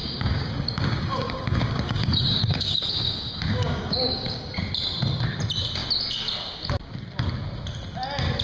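Basketball game sounds in a gymnasium: a ball bouncing on the hardwood floor and sneakers squeaking, with players' indistinct calls and shouts echoing in the hall.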